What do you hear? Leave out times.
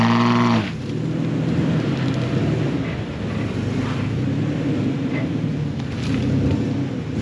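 Jeep engine revving in three pulls.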